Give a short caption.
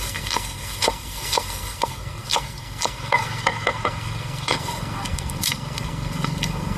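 A cleaver chopping on a wooden chopping board.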